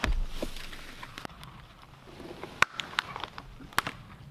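A dead log being dragged over leaf litter and dry sticks on the forest floor. There is a dull thump just after the start, then rustling and crackling with sharp snaps of twigs; the loudest snaps come near the middle and near the end. Footsteps sound in the leaves.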